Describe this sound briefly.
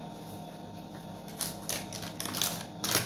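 Crinkling and crackling of a plastic packet being handled and shaken out over a bowl of chicken wings, powder coating them.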